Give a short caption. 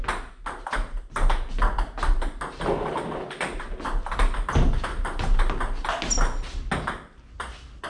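Table tennis balls being struck by paddles and bouncing on the table: a rapid, uneven series of sharp ticks and pings throughout.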